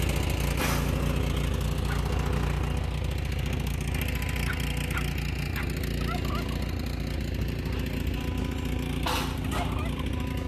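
An engine idling steadily, with a few faint chirps from the poultry around the middle and two sharp knocks, about half a second in and near the end.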